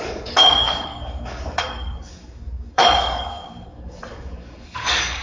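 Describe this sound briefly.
Cast-iron dumbbell plates clanking against each other.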